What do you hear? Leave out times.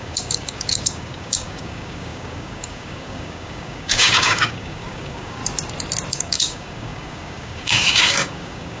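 Small magnetic balls clicking and snapping together as they are placed and built up, in scattered sharp clicks.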